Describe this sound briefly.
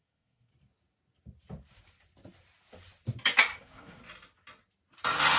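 Makita LS1018LN mitre saw cutting a strip of 9mm MDF.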